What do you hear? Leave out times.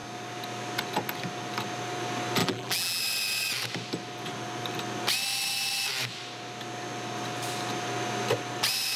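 Cordless drill-driver running bolts into a Clark pump's end block: a few short bursts.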